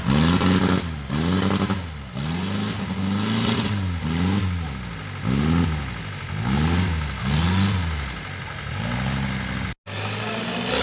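Off-road 4x4 buggy's engine revving up and down about once a second, the throttle worked in pulses as it pushes through deep mud. The sound cuts out for a moment near the end and comes back as a steadier engine note.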